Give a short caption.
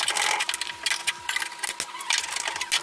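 3D-printed PLA plastic parts clicking and scraping against each other as they are handled and a shaft is pushed into a tight-fitting hole in a printed stand. The clicks and rubs are many and irregular.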